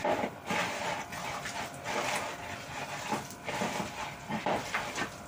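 Hands squishing and mixing thick gram-flour batter with pieces of potato and onion in a bowl: faint, irregular wet squelches, with two sharper ones about half a second in and about four and a half seconds in.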